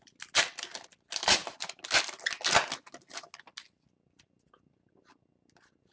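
A trading-card pack wrapper being torn open and crinkled, a dense crackly rustle for about four seconds. After that come a few faint soft ticks as the cards are handled.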